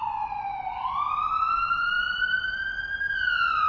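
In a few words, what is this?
siren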